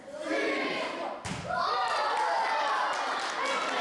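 A basketball dropped from shoulder height lands on a gym floor with a single thud about one and a half seconds in, followed by many children's voices calling out.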